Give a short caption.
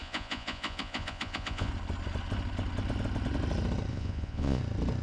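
Minsk X250 dirt bike's single-cylinder engine.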